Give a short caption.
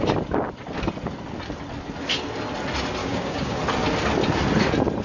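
Small narrow-gauge steam locomotive working past and pulling away.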